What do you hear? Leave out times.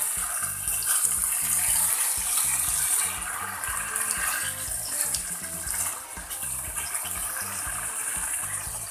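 Metal spatula scraping and clinking against a wok as shrimp in spice paste are stirred and fried.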